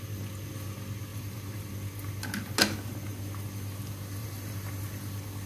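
Sliced onions frying gently in mustard oil, a soft steady sizzle over a low steady hum. One sharp clack of a utensil about three seconds in.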